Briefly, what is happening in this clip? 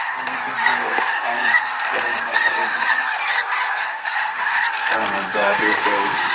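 A large flock of snow geese calling together overhead, a dense, unbroken chorus of many overlapping high yelping honks as the flock circles down over the decoys.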